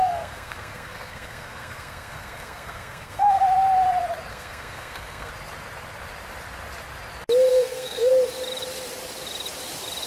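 Owl hooting: two long hoots that fall slightly in pitch, about four seconds apart. After a sudden cut come two shorter, lower hoots, with a faint high chirping repeating about twice a second behind them.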